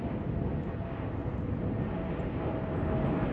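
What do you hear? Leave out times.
Airbus A380's four jet engines on approach, gear down, heard from below as a steady rushing drone with a faint whine.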